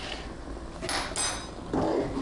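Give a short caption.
A spoon knocking and scraping against a cooking pot while spices go into the curry masala.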